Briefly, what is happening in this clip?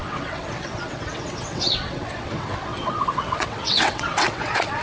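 A meat cleaver chopping through a cabbage onto a wooden chopping board.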